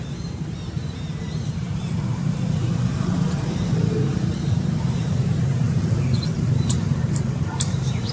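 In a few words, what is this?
vehicle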